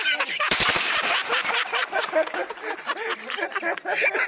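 A sniper's rifle shot cracks loudly just under a second in, fired at a coat held up on a stick as a decoy, with a few fainter cracks close after it. Men's voices and laughter go on around it.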